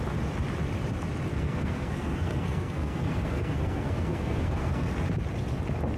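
Vehicle driving on a dirt road: a steady low rumble of tyres on the road surface with wind buffeting the microphone, and a couple of small knocks about five and a half seconds in.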